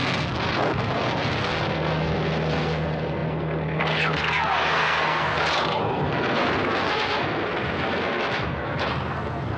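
Battle sound: engines droning under continuous gunfire and explosions, with several falling whistles about three and a half seconds in.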